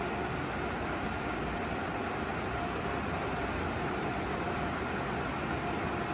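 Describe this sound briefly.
PECO car-wash dryer blowers running overhead: a steady rush of air with a faint whine, heard from inside the car as it passes beneath them.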